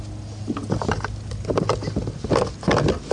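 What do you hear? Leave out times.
Water sloshing and splashing against a kayak hull, with knocks and handling noise on the hull, over a steady low hum.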